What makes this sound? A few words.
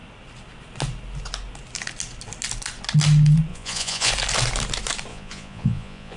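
card pack wrapper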